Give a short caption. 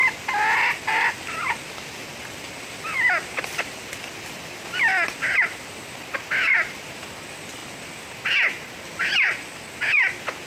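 A bird's short, mewing calls, each sliding steeply down in pitch, repeated in irregular bouts.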